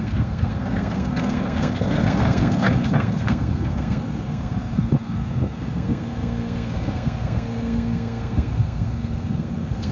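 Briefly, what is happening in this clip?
Hyundai Robex 145LCR-9A excavator's diesel engine running steadily, with a higher hydraulic whine coming and going in spells as the boom and bucket move. A few short knocks are heard.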